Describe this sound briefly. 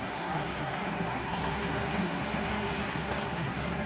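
Hindustan wheel loader's diesel engine working under load as it scoops from a pile and lifts its bucket, its pitch shifting up and down with the throttle.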